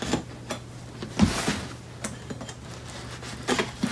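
A small knife slitting the packing tape on a cardboard box: faint scratching and ticking, with one short, louder scrape about one and a half seconds in.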